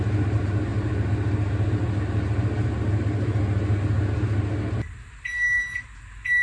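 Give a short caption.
An electric appliance hums steadily.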